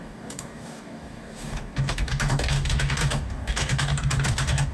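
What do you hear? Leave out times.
Typing on a computer keyboard.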